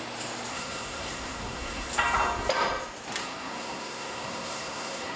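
Metal clanking as a steel propeller shaft and its fittings are handled, a short run of loud knocks between about one and a half and two and a half seconds in, over a steady workshop machine hum.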